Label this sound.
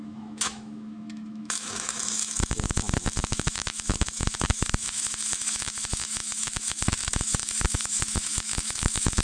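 welding arc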